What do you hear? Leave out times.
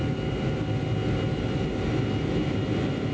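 Boeing 737-400 cabin noise in climb: the CFM56-3 turbofans running steadily at climb power, a constant rush of engine and air noise heard from inside the cabin, with a few steady tones running through it.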